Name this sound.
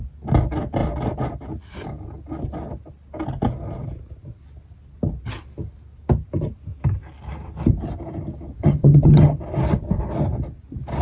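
paper strip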